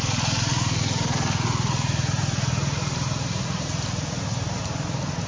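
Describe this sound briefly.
Steady low rumble of nearby road traffic, with vehicles passing.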